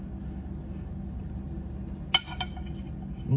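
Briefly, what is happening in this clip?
A man eating a bite of pasta from a fork.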